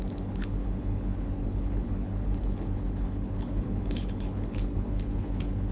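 A steady low hum in a small room, with a few faint, sharp clicks scattered through it.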